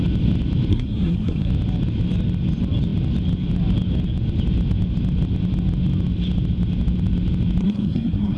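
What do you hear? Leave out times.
Cabin noise heard from a window seat over the wing of a Boeing 737-800 during descent: a steady rush of airflow and the CFM56-7B engines running.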